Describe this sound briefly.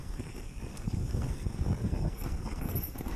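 Mountain bike ridden fast down a rough trail, heard through a rattling GoPro mount: a constant clatter of knocks and rattles over the bumps, with tyre and wind noise underneath.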